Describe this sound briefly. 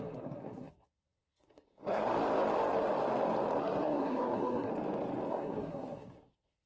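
Spinning turntable under a wet acrylic pour painting.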